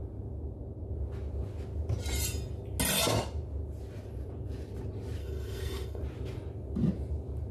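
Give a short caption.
Kitchen clatter: a plastic blender jar and utensils being handled and set down on a wooden board, about eight separate knocks and clinks spread out with quiet gaps between, over a faint low hum.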